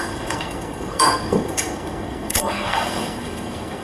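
A few light knocks and a short ringing clink of objects handled on a bedside table, then one sharp click about two and a half seconds in, the loudest sound: a table lamp being switched off.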